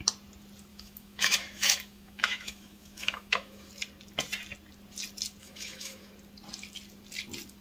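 Hands squeezing and patting a sticky mix of shredded cheese, canned chicken and egg into nugget patties on parchment paper: faint, irregular soft squishes and crackles.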